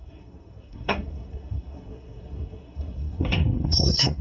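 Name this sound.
wrench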